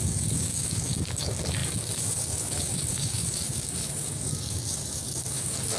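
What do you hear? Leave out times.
Soapy water gushing steadily over a rug and across the wet tile floor around it, with a hiss of running water and a few small splashes.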